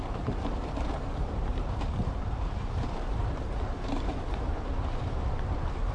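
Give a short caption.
Steady wind rush and tyre noise from a road bike being ridden along a roadside path and onto the road, with a deep low rumble of wind on the microphone.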